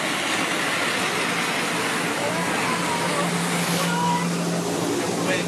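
Water-powered jetpack flying low over the water: a loud, steady rush of water jets and the engine that drives them.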